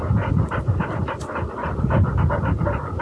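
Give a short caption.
Labrador retriever panting fast and steadily after a run up a slope, breathing close to a camera strapped to its back.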